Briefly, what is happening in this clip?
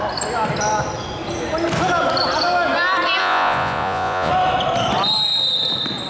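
Basketball bouncing on a hardwood gym floor during play, with players' voices calling out, all echoing in a large sports hall.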